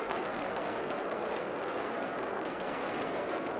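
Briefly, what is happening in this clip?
Fireworks display.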